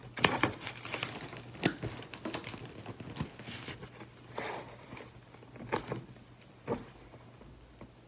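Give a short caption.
Cardboard shipping box being opened by hand: packing tape tearing loose and the cardboard rustling and crinkling, with scattered short knocks and scrapes.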